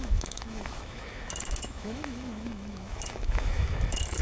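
Small spinning reel on an ice-fishing rod giving about four short clicking rasps while it is handled over the ice hole, with a faint low wavering hum underneath.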